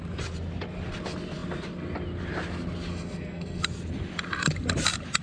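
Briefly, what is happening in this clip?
A small motor runs with a steady low hum, with water sloshing.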